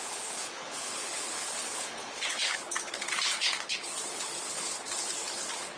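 Aerosol can of Rust-Oleum Aircraft Remover paint stripper spraying a wet coat in several long hissing bursts with short breaks between them, choppier around the middle.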